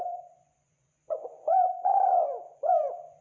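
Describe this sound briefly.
Spotted dove cooing.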